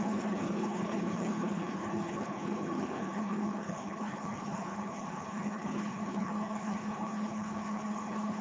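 Victor DCM-4 vertical band saw running without a cut, its 2 hp three-phase motor and blade giving a steady hum. The hum wavers slightly while the blade speed is changed at the handwheel.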